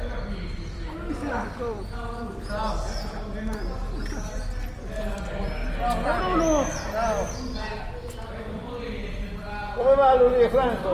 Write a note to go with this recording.
Ambience of the village, people chatting, car passing, birds. (Binaural: Dpa4060 into Shure FP24 into Sony PCM-D100)